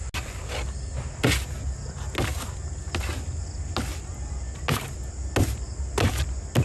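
Soft bread dough being slapped and pressed down onto a tabletop while it is kneaded by hand: a series of wet slaps about once a second, some much louder than others, coming faster near the end.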